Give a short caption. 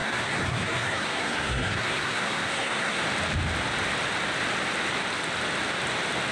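Heavy rain falling on gravel and pavement, a steady dense hiss.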